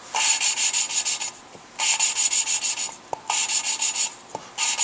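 A valve being hand-lapped into its seat in a Suzuki G16A 16-valve aluminium cylinder head: a suction-cup lapping stick spun back and forth between the palms grinds the valve against the seat with grinding compound. There are four grinding strokes of about a second each with short pauses between them. The heavy grind at the start of each turn is pretty much gone, the sign that the valve is seated.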